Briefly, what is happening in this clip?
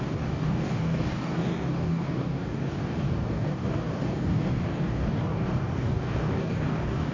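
Motorcycle engine running steadily under way, with road and wind noise over the microphone.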